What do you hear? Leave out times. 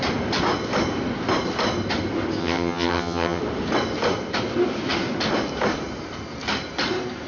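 Freight train wagons clattering over the rail joints as they roll past, with quick clusters of clacks that thin out and fade into a receding rumble.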